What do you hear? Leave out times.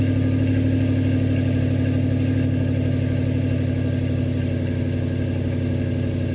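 2000 Lincoln LS 3.9-litre V8 through Flowmaster 40-series mufflers with the resonator deleted for straight pipe, starting up at the exhaust.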